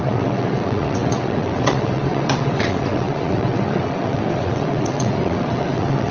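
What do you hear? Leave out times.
Steady background hum and hiss.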